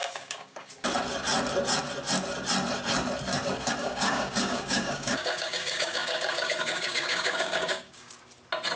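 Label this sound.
hand tool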